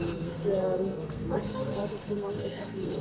isenbeck-deele - internationales restaurant isenbeck-deele, hamm
internationales restaurant isenbeck-deele